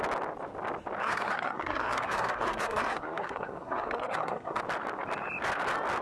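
Wind buffeting the microphone: a loud, uneven rushing that starts suddenly and swells in gusts.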